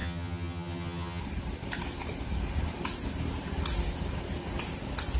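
Five faint computer clicks, spaced roughly a second apart, stepping the street-view image forward frame by frame. A short breath right at the start.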